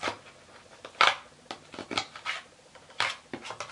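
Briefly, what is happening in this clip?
Plastic silken-tofu tub being shaken and squeezed over a mixing bowl to empty it: a string of irregular clicks and knocks.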